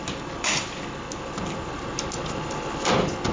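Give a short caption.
Plywood roof sheathing being set down and shifted on timber rafters: wooden knocks and scrapes, with several sharp shots from a pneumatic nail gun fastening the sheets.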